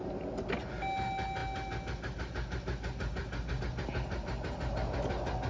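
2013 Dodge Journey engine cranking on its starter without firing, a fast, even chugging that starts about half a second in: a crank-no-start, with the scan tool reading no engine RPM. A steady tone sounds for about a second as the cranking begins.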